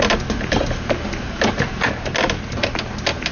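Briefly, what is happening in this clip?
Irregular small clicks and taps as screws are handled, set into and driven with a hand screwdriver into the black plastic housing of a touchscreen head unit.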